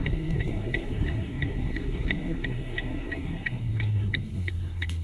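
A car's flasher relay ticking evenly, about three clicks a second, inside the cabin of a towed car. Under it runs a low vehicle rumble that grows stronger about three and a half seconds in.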